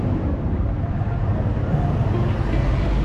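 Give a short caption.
Busy street ambience: a crowd's overlapping chatter over the steady rumble of road traffic.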